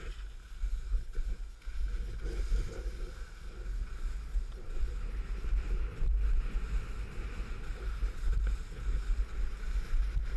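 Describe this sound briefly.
Wind buffeting the microphone of a helmet or body-worn camera on a skier going downhill: a constant, fluctuating low rumble. Over it is the hiss of skis sliding and scraping over snow.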